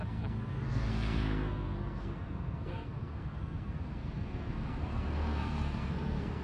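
Road traffic: motor scooters and a van passing close by over a steady low engine hum, the sound swelling as vehicles go past about a second in and again around six seconds.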